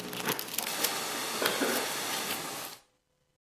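Courtroom room noise: rustling and small clicks of papers and movement, with faint distant voices. The sound cuts off suddenly to dead silence about three seconds in.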